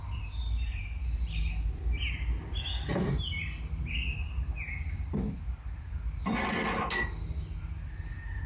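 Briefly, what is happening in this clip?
Small birds chirping in a series of short notes.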